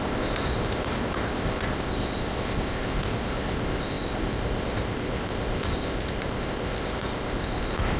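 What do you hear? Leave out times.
Wood fire crackling, with scattered sharp pops, over crickets chirping in short repeated high pulses and a steady low rush of wind.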